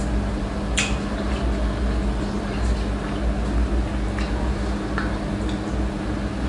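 Eating with the bare hand: fingers squishing rice and pulling at fried chicken, with a few sharp wet clicks of chewing and lip smacks scattered through, over a steady low hum.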